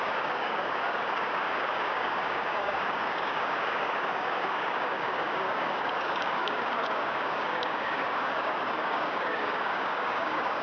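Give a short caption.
Steady rushing of an underground stream, an unbroken noise echoing through the cave.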